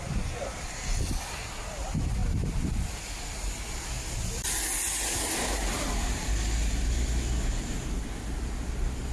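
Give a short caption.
Traffic and road noise heard from a car driving on a wet city street: a steady hiss of tyres.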